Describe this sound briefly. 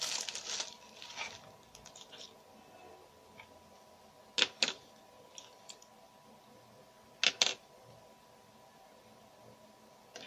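Clear plastic packaging bag crinkling and rustling as parts of a grooming kit are pulled out of it by hand.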